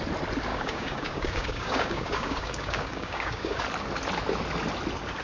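Water lapping gently against a kayak hull: a low, steady wash with faint small splashes.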